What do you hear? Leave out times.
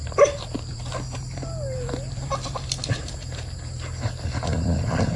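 A dog crunching and chewing dry kibble from a metal bowl, with many small crunches and clinks.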